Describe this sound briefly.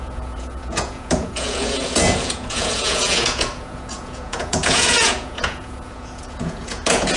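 Cordless drill-driver running in short bursts as it drives in the screws of a plastic inverter cover, with clicks and knocks from handling.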